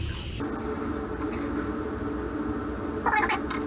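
Water running from an old, newly rebuilt shower valve that has just been cracked open to bleed the line, a faint, steady flow with a low hum. A brief squeaky sound comes about three seconds in.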